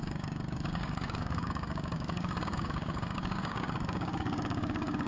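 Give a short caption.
Garden tractor engine on a John Deere lawn tractor running steadily.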